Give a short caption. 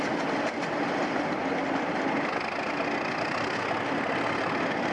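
British Rail Class 37 diesel-electric locomotives running, their English Electric V12 engines giving a loud, steady engine noise with a humming note that wavers in pitch.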